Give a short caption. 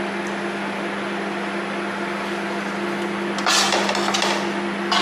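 A kitchen appliance hums steadily.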